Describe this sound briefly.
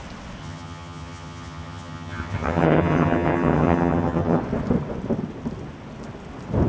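Heavy rain pouring down steadily on a wet street.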